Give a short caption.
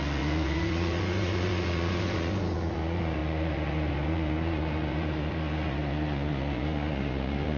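Yamaha Bravo two-stroke snowmobile engine running at a steady cruising speed under way.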